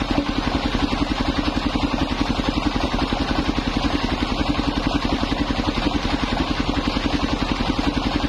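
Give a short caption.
Mobile circular sawmill: its stationary engine runs steadily with a fast even pulse, belt-driving the saw blade.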